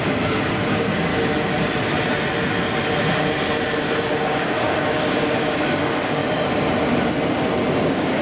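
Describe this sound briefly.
Freight train of enclosed autorack cars rolling steadily past: a continuous rumble of steel wheels on rail.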